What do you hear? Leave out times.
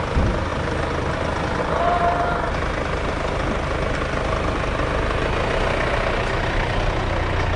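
Car engine idling, heard from inside the stationary car as a steady low hum with general cabin and street noise.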